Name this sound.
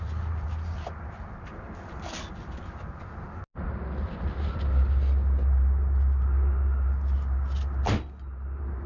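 hammer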